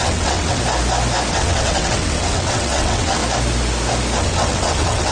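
Paintbrush bristles working thinned paint onto a stretched canvas: a run of faint, irregular brushing strokes. A steady low hum lies underneath.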